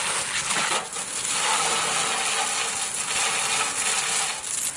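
Fire hose spraying a jet of water onto a burning tractor and hay-making machine: a steady rushing hiss with crackling.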